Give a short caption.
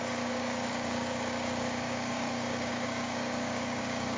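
Mamod Minor 2 toy steam engine, fitted with Teflon crankshaft bushes and a heavy bronze flywheel, running flat out on a speed test: a steady, even whir with a constant hiss, holding the same pitch throughout.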